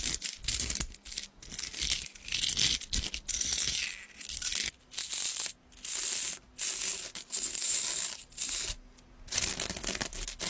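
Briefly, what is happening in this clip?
Hands kneading and pressing clear slime packed with small ribbed beads: a dense, continuous crackle of the beads clicking and crunching together.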